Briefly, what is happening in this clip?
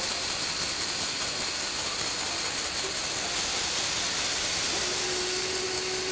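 Lego Technic electric motors and gear trains driving a tracked chassis, a steady mechanical whirr with a gritty, ratchet-like hiss.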